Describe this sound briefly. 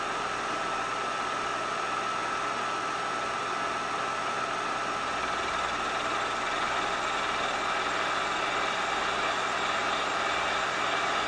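Kearney & Trecker milling machine running on its horizontal spindle, a 3.5 inch high-speed-steel shell mill face-milling cast iron.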